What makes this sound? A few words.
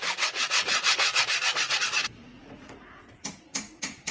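filing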